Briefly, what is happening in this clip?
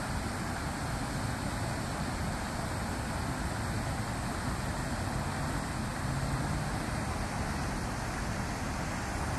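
Park fountain's tall central jet and ring of smaller jets splashing down into the basin: a steady rushing of falling water.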